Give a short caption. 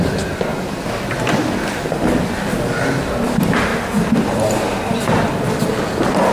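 Indistinct voices in a large, echoing hall.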